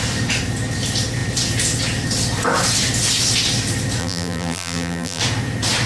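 A damp cloth wiping down a kitchen worktop in a series of short swishing strokes, with a single sharp knock a little under three seconds in.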